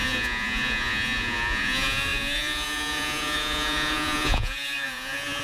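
Snowmobile engine running at high revs while skimming across water, its pitch climbing about one and a half seconds in and holding high. A sharp thump comes a little past halfway, after which the engine pitch dips and then rises again.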